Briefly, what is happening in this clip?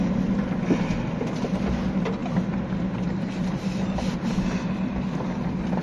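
A Suzuki Jimny heard from inside the cabin, crawling over a rough forest track: its engine drones steadily under tyre and track noise, with scattered knocks and rattles from the bumpy ground.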